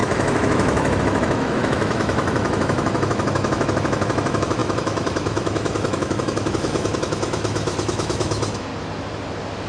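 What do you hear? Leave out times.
Birds chirping faintly.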